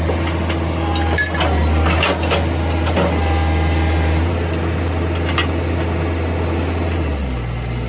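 A diesel engine running with a steady deep hum, its speed picking up at the start and easing back near the end before the sound drops away. A few sharp metallic clinks from the steel track parts sound over it in the first few seconds.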